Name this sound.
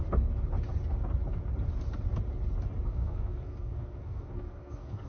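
car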